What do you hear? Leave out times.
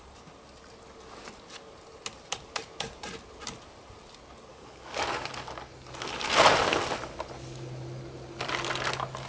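A plastic tarp being handled, shaken out and spread over a log shelter frame, crinkling and rustling in four loud bursts. A run of light clicks comes before the first burst.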